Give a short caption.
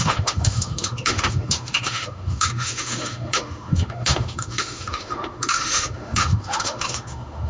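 Spoon and fork clinking and scraping against a plate and a glass bowl while eating, as irregular, quick little clicks.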